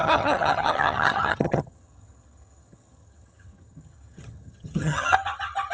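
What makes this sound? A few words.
laughter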